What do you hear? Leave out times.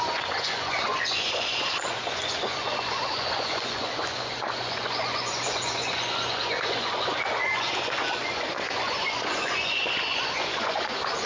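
Lakeside nature soundscape: birds chirping over water lapping at the shore, with many small clicks and ticks and a steady outdoor hiss.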